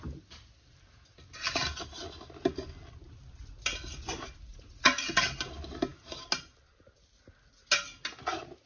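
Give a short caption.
Metal spoon scraping and clinking against the side of a metal cooking pot as cooked biryani rice is gently turned over and mixed, in irregular strokes.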